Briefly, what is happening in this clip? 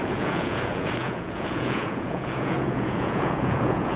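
Wind buffeting the microphone and water rushing past the hull of a Karnic 2050 cruiser under way, with the steady low hum of its Suzuki DF150 outboard engine underneath.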